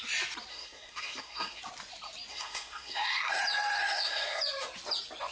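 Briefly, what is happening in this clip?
Aseel roosters clucking, with several longer crows.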